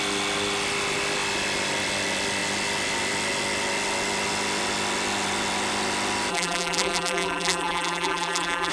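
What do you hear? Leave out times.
Ryobi P1870 18V impact driver running flat out, its impact mechanism hammering steadily and loudly as it drives an 8-inch timber screw deep into a wooden beam under heavy load.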